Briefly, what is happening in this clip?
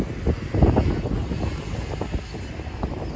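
Wind buffeting the microphone.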